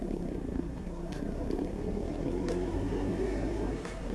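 Motorcycle engine running steadily as the bike rides along, dipping briefly about four seconds in before picking up again.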